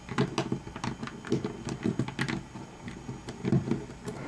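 Plastic pieces of a Gigaminx puzzle clicking and tapping at an irregular pace as they are handled and pushed into place in the partly built puzzle, with a louder click a little under three and a half seconds in.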